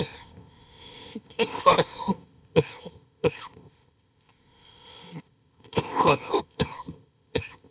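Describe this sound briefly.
A man coughing over and over in short bouts of a few coughs each, after inhaling vape smoke.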